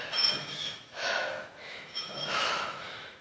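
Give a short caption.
A woman breathing hard and fast during a workout.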